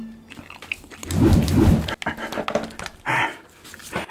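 A man's loud, rough, breathy vocal huff lasting under a second, about a third of the way in, with a brief shorter vocal sound near the end.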